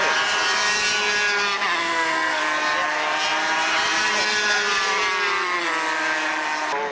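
Several superbike racing motorcycles' engines running at high revs as they go round the circuit. The pitch drops about one and a half seconds in, then rises and falls slowly as they pass.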